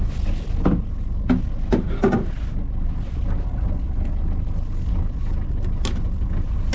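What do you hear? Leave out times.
Steady low rumble with several sharp knocks and clunks as a bucket lid and a bait fish are handled on a boat deck.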